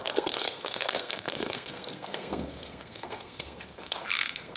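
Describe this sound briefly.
Craft paper crinkling and rustling as it is handled.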